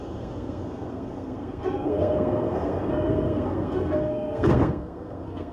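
E233 commuter train's door-closing chime, a two-note signal repeated about three times, then the sliding doors shutting with a single thud about four and a half seconds in, as the train readies to leave the station.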